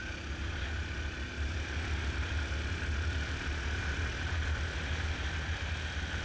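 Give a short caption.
Yamaha Fazer 250 single-cylinder engine running steadily at road speed, with heavy wind rumble on the microphone. The sound grows slowly louder as the bike speeds up.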